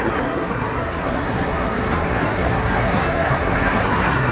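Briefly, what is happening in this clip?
Diesel locomotive air horn sounding the grade-crossing pattern: long, long, short, long.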